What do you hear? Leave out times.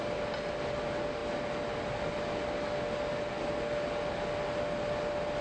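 Gas-fired crucible furnace running: a loud, steady rushing noise from the burner and blower, with one constant humming tone over it.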